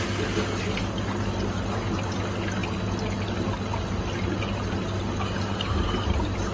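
Aquarium water trickling steadily, with a steady low hum underneath.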